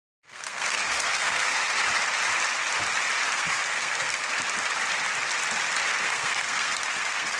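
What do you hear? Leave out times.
Large audience applauding steadily in a concert hall.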